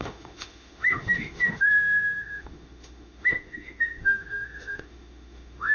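Someone whistling a short tune: the same phrase twice, a few quick notes and then a longer, slightly lower held note, with another note rising in at the very end. A few sharp clicks come first.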